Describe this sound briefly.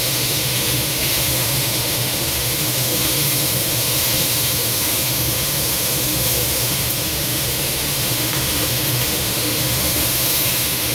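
Crab legs and shellfish sizzling steadily as they fry in oil in a wok.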